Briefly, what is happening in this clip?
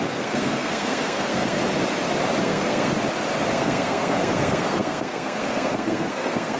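Ocean surf on a beach break: waves breaking and washing in, a steady rushing noise that eases and builds again.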